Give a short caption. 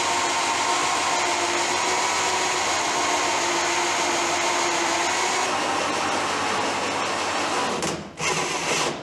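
Electric drill running steadily with a round cutter bearing into the dinghy's plywood transom as it shapes a sculling notch.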